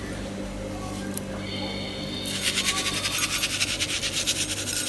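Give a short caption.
Seasoning shaken from a spice shaker onto a plate of breadcrumbs: a fast, dry, scratchy rattle, heard in two spells.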